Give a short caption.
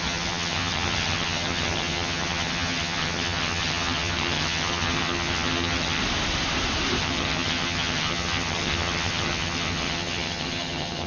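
Computer-controlled falling-water display (a 'Space Printer' water clock) dropping water into its basin. First come a few short bursts of splashing as printed patterns fall.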